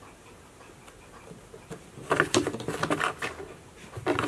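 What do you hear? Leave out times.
Cats playing in a cardboard box: irregular bursts of scratching, scuffling and light knocks on the cardboard.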